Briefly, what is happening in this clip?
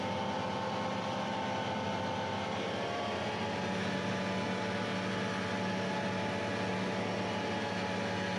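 Tractor diesel engine running steadily, heard from inside the cab.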